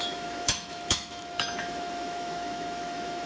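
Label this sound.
hammer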